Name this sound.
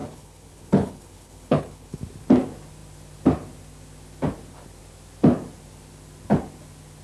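footsteps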